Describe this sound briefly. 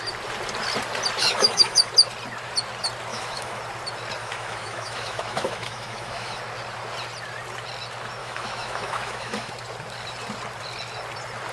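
Pencil scratching short fur strokes on paper.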